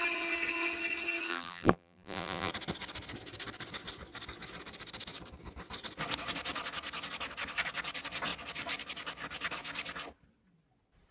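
A Dremel rotary tool runs with a steady whine for under two seconds, then cuts off with a sharp click. After that, a blade and sandpaper scrape and rub on the wooden block in fast back-and-forth strokes for about eight seconds, stopping shortly before the end.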